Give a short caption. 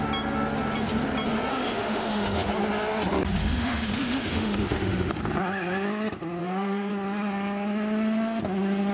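World Rally Cars' turbocharged engines revving hard as they pass at speed on a tarmac stage, the pitch climbing through each gear and dropping at each upshift or lift, with several cars in turn.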